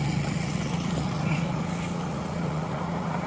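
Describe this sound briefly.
A motor vehicle's engine hum passing by on the road.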